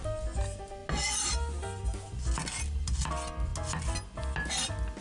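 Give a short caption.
Kitchen knife slicing garlic cloves on a bamboo cutting board.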